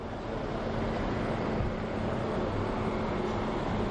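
Black Mercedes-Maybach limousine driving up, with steady engine and tyre noise that builds over the first second and then holds.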